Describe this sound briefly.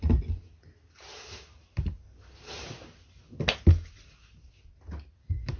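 Close-up chewing and wet mouth sounds, with irregular sharp clicks and soft knocks and a few short bursts of hiss between them.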